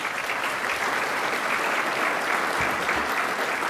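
Large audience applauding, a steady, even clapping of many hands.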